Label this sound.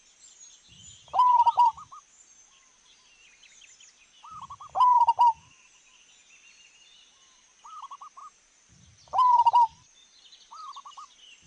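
zebra dove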